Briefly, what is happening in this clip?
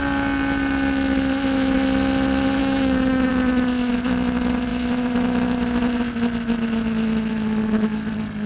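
600 cc supersport race motorcycle engine heard from its onboard camera at speed.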